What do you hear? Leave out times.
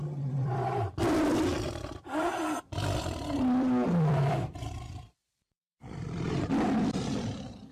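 Tiger roaring.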